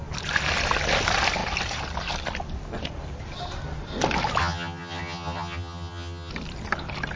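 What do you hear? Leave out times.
Water splashing and trickling in a metal bowl as hands rinse pickled bok choy.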